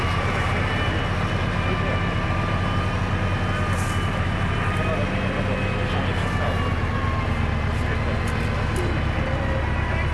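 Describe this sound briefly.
Volvo BV 202 tracked vehicle's four-cylinder petrol engine running steadily under load as the vehicle crawls through deep mud and water, with a faint whine that drifts up and down in pitch.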